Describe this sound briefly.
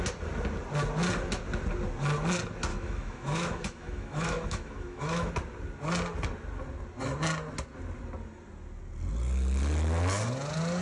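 Audi A7 with a tuned exhaust.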